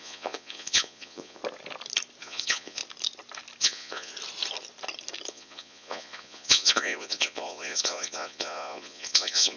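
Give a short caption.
Close-miked chewing and biting of saucy chicken wings, with many sharp, irregular wet mouth clicks and smacks.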